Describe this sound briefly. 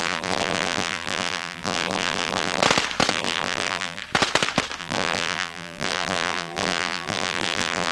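Firecrackers going off on the ground: dense, rapid popping that runs almost without a break.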